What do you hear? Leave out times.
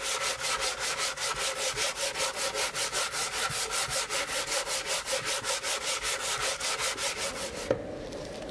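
Hand sanding a beech board with a sandpaper-wrapped wooden sanding block: rapid, even back-and-forth scratching strokes.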